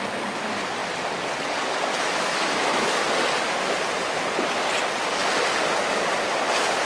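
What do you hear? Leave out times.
Ocean waves breaking and surf washing, with wind gusting on the microphone.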